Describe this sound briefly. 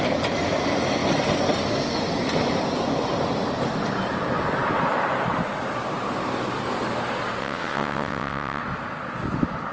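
Electric tram running on its rails past the microphone.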